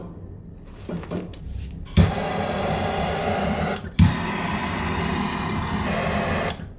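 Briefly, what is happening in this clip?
Hand-held gas torch lighting the kindling in a wood-burning stove.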